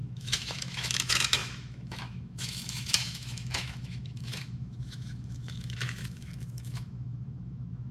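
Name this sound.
plastic wrapper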